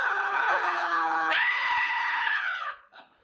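Several people yelling and screaming together in long, held cheers that rise and fall in pitch, then stop about two and a half seconds in.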